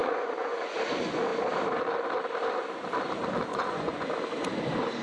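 Jet airliner's engines at takeoff power as it accelerates down the runway and lifts off: a steady rushing engine noise with a faint hum running through it.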